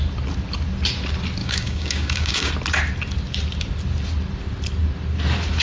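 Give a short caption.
Boiled crawfish being peeled and eaten: scattered small cracks of shell and chewing, over a steady low hum.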